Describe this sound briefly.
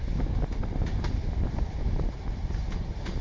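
Passenger train coaches running over jointed track: a steady rolling rumble with wheels clicking and clattering over the rail joints, heard from the coach's open window.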